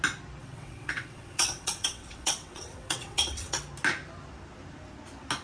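A spoon clicking and scraping against a bowl and a glass baking dish while scooping and spreading a thick mixture: a quick string of sharp knocks, the loudest about four seconds in, with one last tap near the end.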